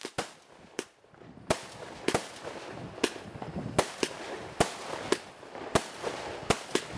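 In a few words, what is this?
firework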